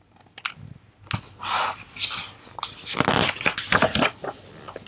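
Pages of a hardcover picture book being turned and handled: a couple of faint ticks, then quiet paper rustling with a louder crinkle of paper a little past the middle.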